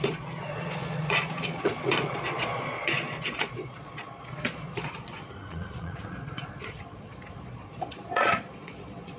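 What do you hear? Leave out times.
Clicks, knocks and rattles of a car stereo's metal chassis and plastic parts being handled and fitted back together.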